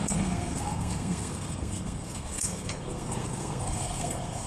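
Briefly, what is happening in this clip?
Scissors snipping lemon basil stems.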